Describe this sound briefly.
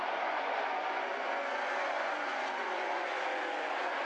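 360 sprint cars' V8 engines racing on a dirt oval: several engines are heard together, their pitch repeatedly falling and rising again as the cars lift off and get back on the throttle through the turns.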